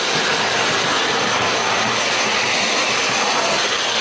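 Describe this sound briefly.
O-scale model railroad vehicles running on the layout's track: a steady running sound of small motors and wheels on rail.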